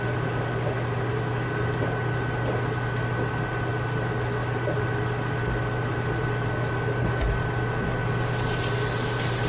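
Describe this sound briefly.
Floured chicken strips deep-frying in hot oil: a steady sizzle and bubbling with a few small pops, over a steady low hum.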